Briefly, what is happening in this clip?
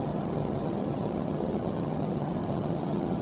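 Heavy diesel machinery running steadily, a constant engine drone with a faint high whine over it.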